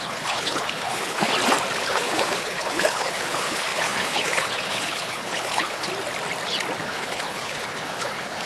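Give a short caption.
Water of a small stream or falls trickling and splashing steadily, with many small splashes throughout.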